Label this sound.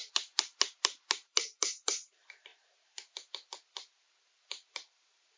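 hammering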